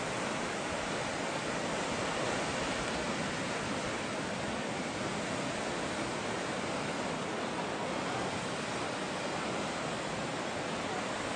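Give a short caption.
Ocean surf breaking and washing steadily.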